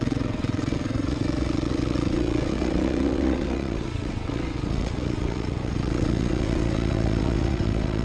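KTM 85SX two-stroke motocross bike engine revving hard under throttle, heard from on board. Its note drops away briefly about halfway through and then picks up again.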